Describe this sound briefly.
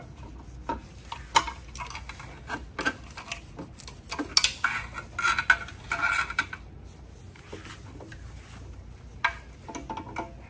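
Scattered light metallic clicks and clinks of engine parts being handled as the timing chain and front cover come off a Nissan SR20DET engine.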